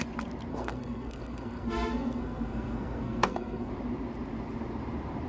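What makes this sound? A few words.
road traffic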